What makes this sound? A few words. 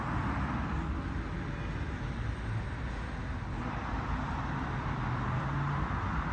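road traffic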